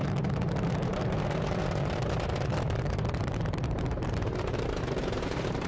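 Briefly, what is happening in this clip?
Space Shuttle Atlantis's launch roar heard from about three miles away: a loud, deep rumble with dense crackling from the solid rocket boosters and main engines.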